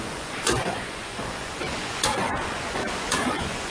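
Three faint, sharp computer mouse clicks at uneven spacing over quiet room tone.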